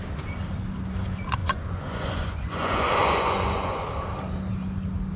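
Bass boat's bow-mounted electric trolling motor humming steadily. A couple of small clicks come about a second in, and a brief rush of noise swells up and dies away midway.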